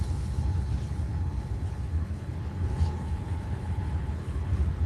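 Airliner cabin noise on the landing roll, wing spoilers raised: a steady low rumble from the engines and the wheels on the runway, with a faint steady whine above it.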